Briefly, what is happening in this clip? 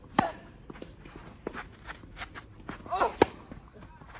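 Tennis rally opening with a serve.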